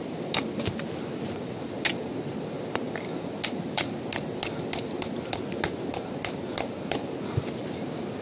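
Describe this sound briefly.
Chopping.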